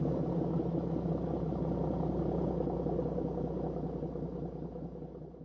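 Brabus-tuned Mercedes-AMG GLE twin-turbo V8 idling just after a cold start, a steady deep exhaust note. It gradually gets quieter and then cuts off suddenly near the end.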